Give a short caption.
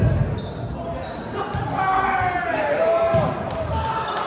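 Volleyballs being struck and bouncing on a hardwood gym floor, with sharp slaps echoing around a large gymnasium, over players' calls and chatter.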